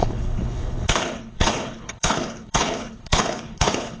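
Competition pistol (Open division, minor power factor) firing a quick string of about seven shots, roughly half a second apart, starting about a second in. Each shot rings with echo off the walls of an indoor range.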